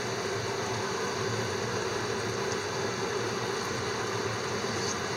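Steady hum and hiss from a gas stove with a pan of beef tendon stew heating on it.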